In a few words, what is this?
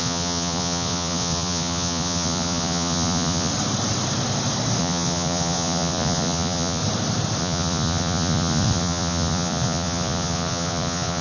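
insects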